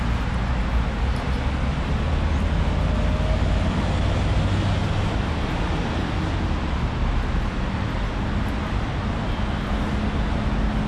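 Steady low rumble of road traffic: outdoor city ambience with engines and tyres blending into one continuous drone.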